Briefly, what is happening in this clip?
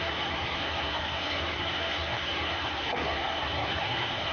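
Heavy sawmill machinery running steadily with a high whine.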